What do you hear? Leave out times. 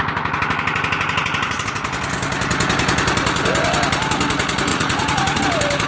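A wooden fishing boat's inboard diesel engine running steadily.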